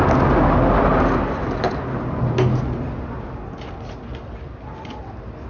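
Soft rustling that swells about half a second in and fades away, with a few light taps as small paper squares are slid and set down on a board.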